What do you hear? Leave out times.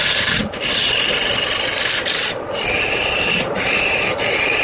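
A turning tool cutting into a large block of wood spinning on a wood lathe, a continuous rasping scrape as shavings peel off, broken by several brief gaps.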